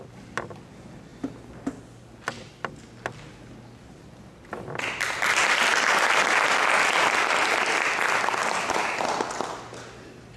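A few sharp footsteps on the stage floor, then an audience applauding for about five seconds, starting about four and a half seconds in and fading out.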